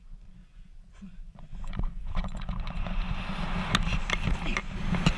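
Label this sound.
wind noise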